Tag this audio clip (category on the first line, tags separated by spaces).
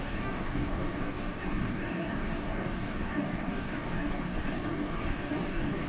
Sound effects > Other mechanisms, engines, machines
2025 81000 air-vent Albi Early Early-morning exhaust France hand-held handheld humm Mono morning Occitanie Outdoor Rode Single-mic-mono Tarn Tascam vent Wind-cover WS8